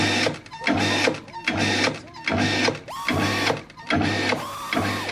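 Hitachi WM-P 350GX automatic water pump cutting in and out in short bursts, about one every three-quarters of a second, instead of running long and stopping. This rapid short-cycling is the fault the owner traces to the pump's nitrogen pressure tank having lost its air charge.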